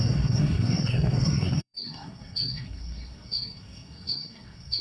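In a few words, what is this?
chirping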